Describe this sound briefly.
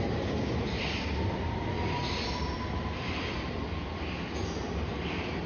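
London Underground S Stock train pulling out of the station and running off down the tunnel, its rumble slowly fading as it draws away.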